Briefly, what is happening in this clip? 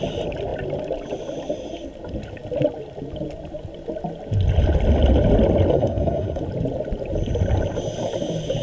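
Sea water sloshing around an underwater camera held just below the surface.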